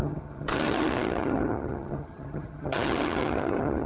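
Two gunshots about two seconds apart inside an indoor firing range. Each crack is followed by about a second of loud echo that dies away.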